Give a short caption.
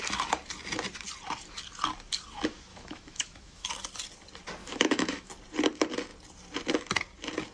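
Close-up crunching and chewing of shaved, refrozen ice, with dense crackling bites throughout.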